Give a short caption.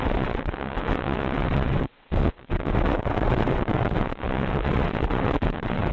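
Loud steady rushing hiss on the audio of the FPV flying wing's video feed, the wind rush or radio static of high-speed flight, with no clear motor note.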